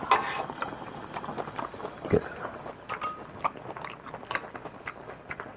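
Scattered light clicks and clinks of a wire mesh skimmer and chopsticks being handled over a pot of hot pot broth, with a duller knock about two and a half seconds in.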